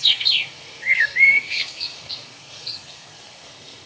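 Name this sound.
bird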